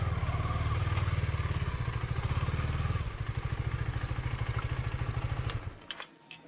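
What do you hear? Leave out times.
Vehicle engine running low and steady while being parked.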